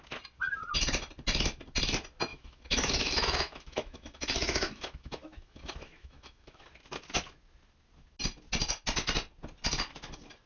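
Hammer driving a pry bar into ceramic wall tile and plaster below a window sill, chipping it away: irregular clusters of sharp strikes, with a lull around the middle.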